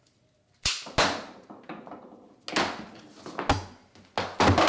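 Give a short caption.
Hand tools and air hose fittings being handled: after a quiet stretch, several sharp knocks and clattering clunks.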